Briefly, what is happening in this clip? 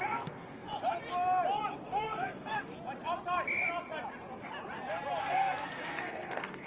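Men's voices shouting and calling out during rugby play, the words unclear.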